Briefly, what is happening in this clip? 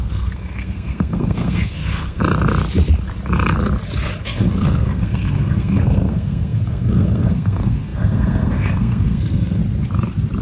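Calico mother cat purring steadily close to the microphone.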